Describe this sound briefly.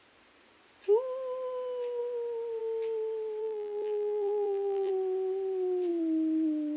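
A dog howling: a string of long, drawn-out howls, each sliding slowly down in pitch, with short breaks between them.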